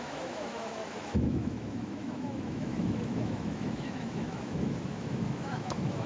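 Heavy rain falling steadily, then a rumble of thunder breaking in suddenly about one and a half seconds in and rolling on loudly through the rest.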